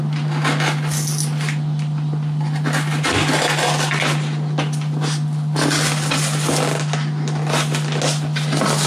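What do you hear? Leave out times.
A knife cutting and prying open a small cardboard and plastic trading-card box.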